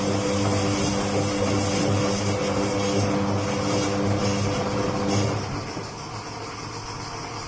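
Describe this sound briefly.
Castor C314 front-loading washing machine on a heavy cotton wash.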